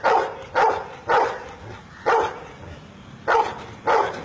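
A golden retriever barking single barks one after another, about six, spaced unevenly: it is counting out its answer to the sum "7 plus 1" on command.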